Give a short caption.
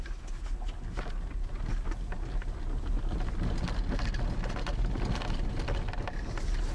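Vehicle driving on a snow-covered, unplowed dirt road. There is a steady low rumble from the tyres and running gear, with a scatter of crackles and ticks from snow and ice under the wheels.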